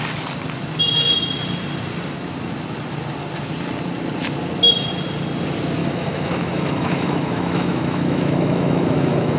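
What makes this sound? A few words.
vehicle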